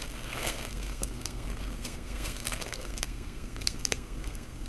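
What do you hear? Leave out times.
Rustling of a fabric backpack being handled, with scattered small clicks from metal button pins and their clasps, over a steady low hum.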